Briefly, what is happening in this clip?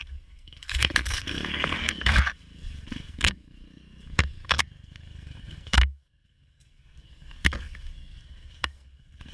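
Dirt bike engine running and revving on rough ground, with branches and brush scraping against the bike and frequent knocks and clatter.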